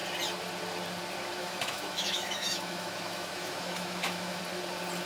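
Scissors snipping the ragged edges off a small piece of layered corrugated cardboard: a few short crisp snips and scrapes, spaced a second or two apart. A faint steady hum runs underneath.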